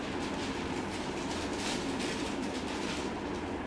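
Steady background room noise with a few faint, soft rustles.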